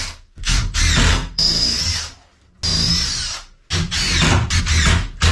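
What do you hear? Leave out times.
Cordless drill run in about nine short bursts, its motor whine coming up to speed at each start, driving screws into a wooden bench frame.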